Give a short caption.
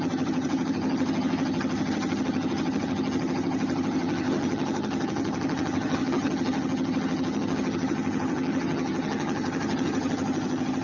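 Engine of a hydraulic wood splitter's power unit running steadily, driving the hydraulic pump, with a few faint knocks now and then.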